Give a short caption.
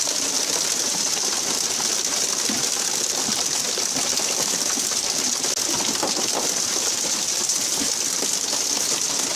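Steady hiss of water jets spraying from a pole-and-line tuna boat's sprinkler pipes and pattering onto the sea surface.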